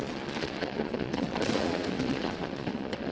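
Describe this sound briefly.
Many fireworks and firecrackers going off at once: a dense, continuous crackle with sharp bangs scattered all through it.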